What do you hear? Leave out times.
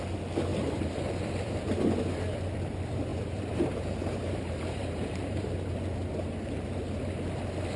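Steady wind rumble on the microphone over seawater washing against the rocks of a jetty.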